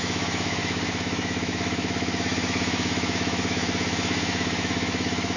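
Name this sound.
bandsaw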